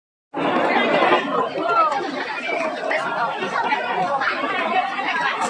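Silence for about half a second, then the steady chatter of a large crowd, many voices talking over one another.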